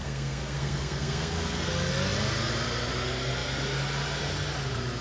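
Large forklift's engine running as the truck drives, its pitch rising a little about two seconds in.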